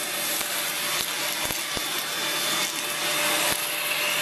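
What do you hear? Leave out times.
Numatic Henry canister vacuum cleaner running at full suction, its hose picking LEGO bricks off a carpet, the bricks clattering up the hose in scattered clicks.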